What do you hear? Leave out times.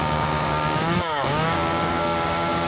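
Stihl MS 381 two-stroke chainsaw running at high revs while cutting into a rain-tree log. The engine speed dips briefly and picks back up several times.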